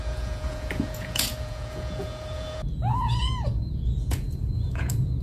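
A young kitten gives one meow that rises then falls in pitch, a little under a second long, about two and a half seconds in. A few short sharp clicks follow.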